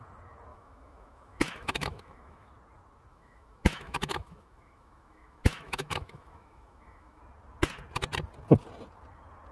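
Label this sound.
rifle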